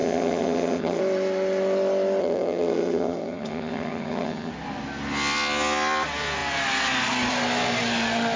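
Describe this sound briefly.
Race car engines at full throttle on a hillclimb, each revving up through the gears with a sharp drop in pitch at every upshift. The cars pass one after another.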